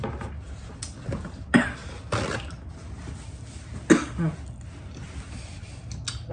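A woman coughing and clearing her throat in several short bursts, two close pairs with the loudest cough about two-thirds of the way through. The coughing comes from spicy sauce catching her throat.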